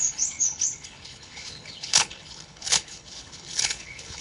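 A small bird's quick, high chirps in the first second, then three sharp snaps as leafy green stems are cut with a small knife.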